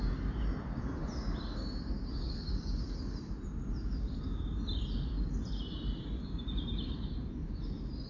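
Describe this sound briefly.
Small birds chirping on and off over a steady low background rumble.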